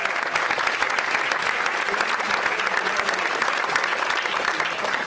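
Large audience applauding, many hands clapping in a dense, steady stream.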